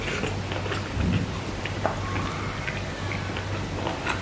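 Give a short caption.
Close-up chewing and mouth sounds of a person eating roast pork (BPK) in a blood-and-chili sauce by hand, with many small irregular clicks throughout.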